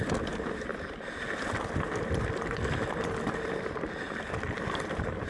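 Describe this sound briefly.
Mountain bike ridden along a dirt singletrack trail: steady wind rush on the camera microphone over tyre noise, with frequent low thumps from bumps in the trail.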